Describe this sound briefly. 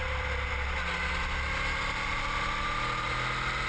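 Sport motorcycle engine heard from an onboard camera at track speed, its pitch falling and rising again and again as the rider rolls off and opens the throttle and changes gear through the corners. Heavy wind rumble on the microphone runs underneath.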